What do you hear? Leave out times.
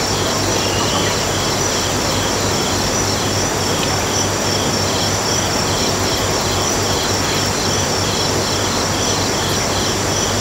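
Night insects chirping steadily: several rapid, evenly repeated pulse trains at different high pitches, over a steady low background hiss.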